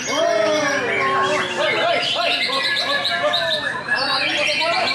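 Caged songbirds singing at once in a dense chorus of whistles, trills and rapid repeated notes, a white-rumped shama (murai batu) among them, with people's voices underneath.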